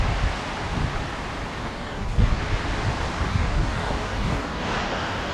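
Wind buffeting the microphone in uneven low gusts over a steady hiss of rain, in typhoon weather.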